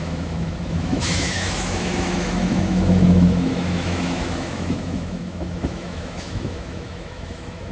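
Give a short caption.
Chiltern Railways diesel multiple unit drawing away past the platform.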